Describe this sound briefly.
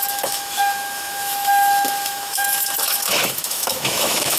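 Windshield wipers sweeping across dry glass on a Toyota Sienna, in repeated scraping strokes.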